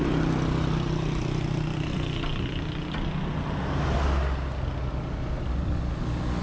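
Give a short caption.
Road traffic.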